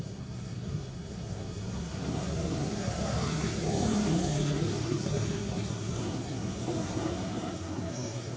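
A motor vehicle's engine running steadily, growing louder around the middle and easing off again.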